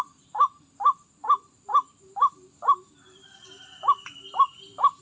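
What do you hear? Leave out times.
White-breasted waterhen call.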